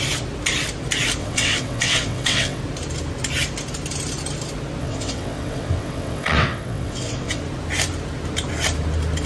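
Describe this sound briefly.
A hand-held vegetable peeler scraping along celery, carrot and potato over a wooden cutting board, in a run of short irregular strokes.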